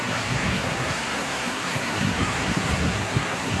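Heavy hurricane rain pouring down, a steady, even hiss.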